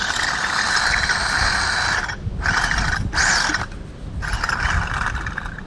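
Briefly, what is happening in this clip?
RC car running on jar lids instead of tyres across rough concrete: its electric motor whines, rising and falling in pitch with the throttle, over the steady noise of the hard lids on the surface.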